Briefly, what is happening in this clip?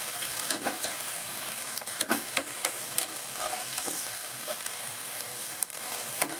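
Sliced onions sizzling as they fry in hot oil in a pressure cooker, stirred with a spatula that clicks and scrapes against the pot every so often. The sizzle slowly dies down as the onions fry.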